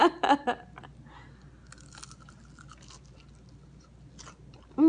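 A person chewing a bite of crispy fried egg roll: soft, scattered crunches with short pauses between them.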